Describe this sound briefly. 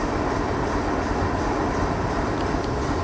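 Diesel freight locomotives running: a steady, loud engine rumble as a train approaches.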